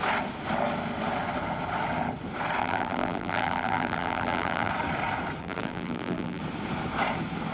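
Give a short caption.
Diesel engine of an eight-wheeled trial truck running under load as it crawls slowly over a dirt mound.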